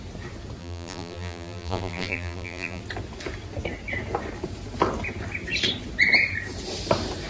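Ducklings peeping faintly, a run of short chirps starting about one and a half seconds in, with a few soft taps among them.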